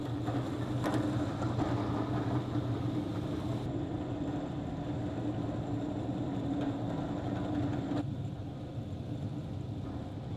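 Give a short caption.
Several Soosung electric pallet trucks driving across a concrete floor together.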